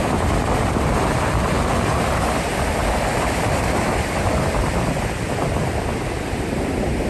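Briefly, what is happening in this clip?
Ocean surf washing steadily onto a sandy beach, with wind rumbling on the microphone.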